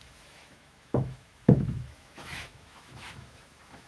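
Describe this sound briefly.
A scattered series of sharp knocks and clatters from play on a craps table: the wooden stick and the dice tapping against the table.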